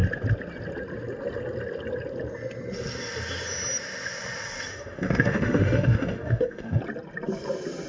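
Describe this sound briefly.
Scuba diver breathing through a regulator underwater, picked up by the camera.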